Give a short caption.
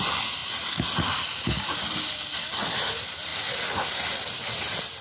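Forest fire burning through dry leaf litter: a steady hiss with scattered sharp crackles.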